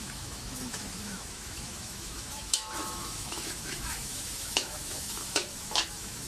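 Pad thai frying with a steady sizzle in a large metal wok, stirred with a metal spatula and ladle. The utensils clank sharply against the wok a handful of times, the first clank ringing briefly, a little under three seconds in.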